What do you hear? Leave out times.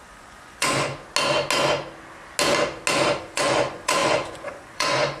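Ball-peen hammer striking a metal seal driver, tapping an oil seal into the axle housing cover.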